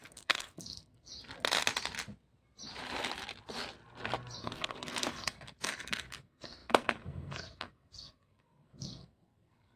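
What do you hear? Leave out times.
Irregular bursts of crinkly rustling, with a few light clicks, as small candies are handled and set down on a plate.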